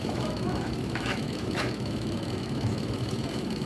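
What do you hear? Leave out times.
Air fryer running with a steady hum and a thin high whine from its fan, with a few faint knife taps on a wooden cutting board.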